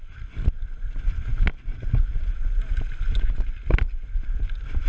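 BMX bike ridden at speed on a dirt track, heard from a camera mounted on the bike: a steady low rumble of wind buffeting and tyres rolling, broken by several sharp knocks and rattles from the bike over bumps, one of the loudest about four seconds in.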